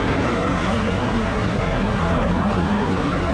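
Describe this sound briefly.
Twin-engine Airbus jet airliner taxiing, its engines running at low taxi power.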